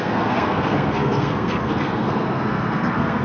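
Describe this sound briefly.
Many short, high bird calls over a steady rushing background noise.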